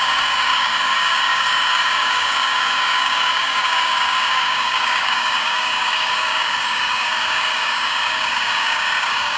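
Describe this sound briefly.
N gauge Class 68 diesel model's ESU LokSound 5 Micro DCC sound decoder playing the Class 68 engine sound through its small speaker: a steady diesel run with a whirring hiss and several engine tones that drift slowly up and down in pitch.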